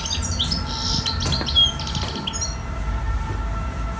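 Bird chirps and twitters, quick high notes in rapid series, stopping about two and a half seconds in, over a steady low rumble.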